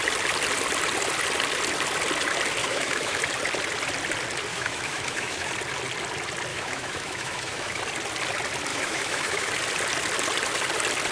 Helikoptertransport auf der Lauchneralp
Bach und vor allem Helikopter mit Baumaterial auf der Alp, Wetter durchzogen, nicht so heiss wird es heute, Gewitter sind möglich.